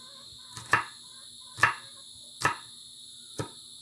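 Knife chopping on a wooden board, a sharp stroke about once a second, over a steady high drone of insects.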